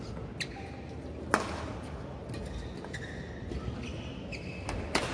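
Badminton hall noise, with two sharp smacks about a second in and near the end, several lighter clicks, and a few short high squeaks from play on the court.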